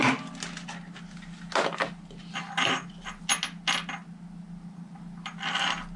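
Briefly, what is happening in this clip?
Irregular metallic clinks and clatters of pliers and other hand tools gripping the metal antenna base and being set down on a wooden tabletop.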